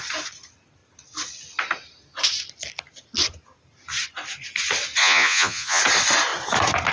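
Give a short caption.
Glossy paper pages rustling and crinkling in several bursts as a magazine is leafed through and a fold-out spread is opened.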